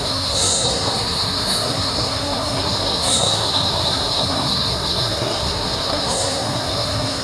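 Tropical forest insect chorus: a steady high drone, with short, higher chirps now and then.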